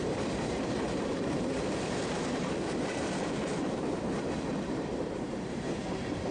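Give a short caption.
Freight train cars rolling past close by: a steady loud rumble and rattle of steel wheels on the rails, with a run of clicks as the wheels pass over rail joints.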